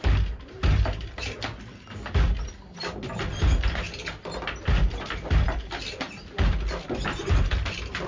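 Wooden handloom worked at speed: heavy wooden thumps about once a second, unevenly spaced, with sharper wooden clacks between them.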